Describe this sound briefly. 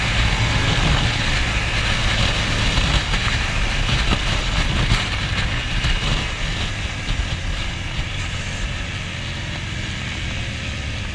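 Hyosung race motorcycle's engine running hard at track speed, heard from the rider's chest with heavy wind rush over the microphone.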